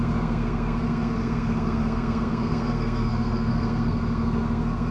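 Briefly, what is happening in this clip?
A steady, unchanging motor hum with a strong low tone and several overtones, holding the same pitch and level throughout.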